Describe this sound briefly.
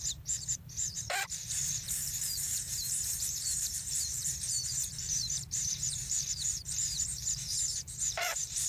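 A nestful of kingfisher chicks keeps up a dense, continuous high-pitched chorus of begging calls.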